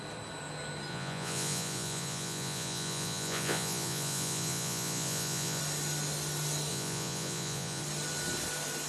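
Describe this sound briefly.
A double-screw co-extrusion film blowing machine running: a steady whir of motors with a loud hiss of air and a low hum.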